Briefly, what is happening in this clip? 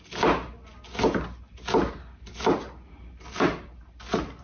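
Kitchen knife chopping an onion on a cutting board.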